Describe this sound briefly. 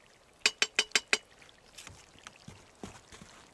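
Cooking over an open campfire: a spoon stirring meat in a pot.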